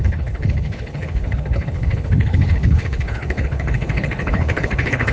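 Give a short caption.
7¼-inch gauge GWR prairie tank locomotive working a loaded passenger train, its exhaust beating in a fast, even rhythm with wheels running on the rails.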